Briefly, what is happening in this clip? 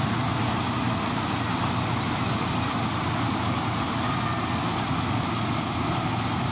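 Rice combine harvester running steadily under load as it cuts rice: its engine and machinery make an even drone with a constant hiss.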